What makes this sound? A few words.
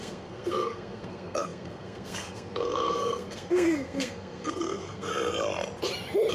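burp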